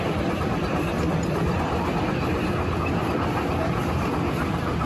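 Miniature railway train on 7.25-inch gauge track, heard from an open passenger carriage: steady running noise of the wheels on the rails and the small locomotive.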